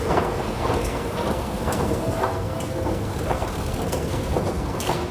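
Escalator running: a steady low rumble with a faint hum and scattered clicks from the machinery.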